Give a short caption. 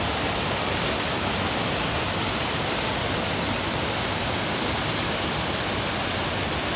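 Water rushing and tumbling over boulders in a small waterfall cascade: a steady, dense hiss.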